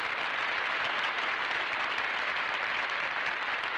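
Studio audience applauding, a loud, steady wash of clapping.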